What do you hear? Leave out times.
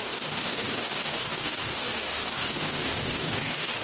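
Heavy thunderstorm rain falling steadily, with several low rumbles of distant thunder swelling and fading.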